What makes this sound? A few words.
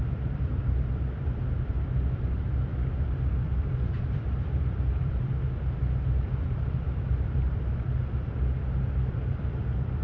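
rumble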